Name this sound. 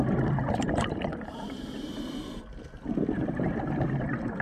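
scuba breathing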